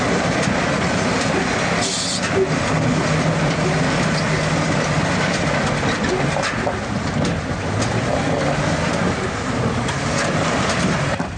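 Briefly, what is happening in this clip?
Jeep rock crawler's engine revving up and down as it climbs a boulder ledge, with tyres scrabbling and spinning on rock and stones clicking and knocking under the wheels.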